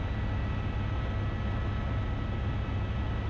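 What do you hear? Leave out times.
Tour helicopter in flight, heard from inside the cabin: a loud, steady drone of rotor and engine with a deep low hum and a few thin, steady high whines over it.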